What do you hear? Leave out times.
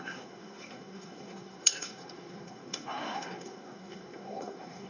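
Chopsticks clicking and clinking against ceramic bowls and a glass serving platter during eating.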